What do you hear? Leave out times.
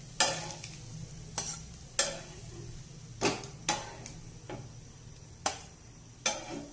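Steel spatula clinking and scraping against an iron tawa and a steel plate as shallow-fried potato patties are lifted off the griddle, about a dozen sharp clinks, over a faint sizzle of hot oil.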